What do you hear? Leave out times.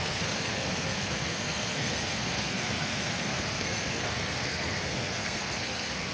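Rocky woodland creek rushing over stones and small cascades.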